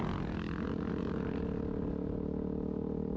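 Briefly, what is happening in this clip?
Off-road vehicle's engine running steadily under way, heard close from the machine itself, with its pitch shifting a little now and then. Wind and rushing noise over it come and go in louder stretches.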